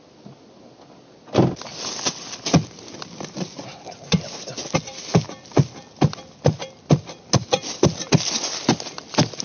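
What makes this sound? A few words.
spade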